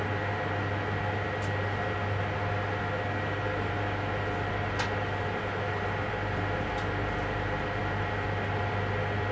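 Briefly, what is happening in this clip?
Steady electrical hum and running noise inside the cab of an electric train moving along the track, with several held tones over an even rumble.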